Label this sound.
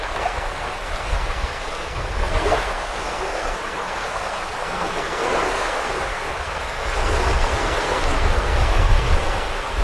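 sea waves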